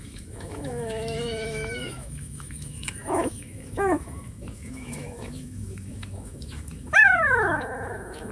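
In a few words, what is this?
puppy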